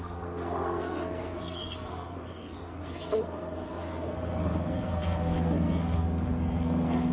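Outdoor ambience: a few short, faint bird chirps over a steady low hum that grows louder in the second half.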